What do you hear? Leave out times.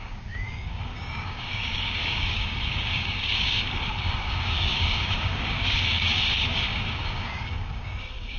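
Wind rushing over the microphone in paraglider flight, a steady low rumble with hiss that swells and fades in gusts. Faint short beeps and rising chirps come and go through it, like a flight variometer signalling changes in climb and sink.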